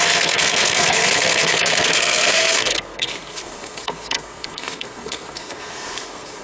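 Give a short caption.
Singer 306K electric sewing machine running at speed.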